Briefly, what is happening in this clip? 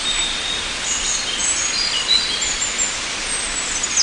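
Small birds chirping and calling over and over, in short high-pitched phrases, over steady outdoor background noise.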